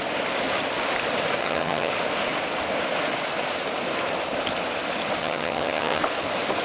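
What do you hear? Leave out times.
Yellowstone's Mud Volcano, a hot, steaming mud pool, churning with a steady rushing, sloshing noise and a few faint pops.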